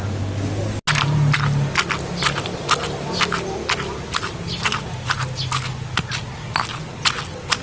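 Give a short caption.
Stone pestle pounding cooked fish in a stone mortar.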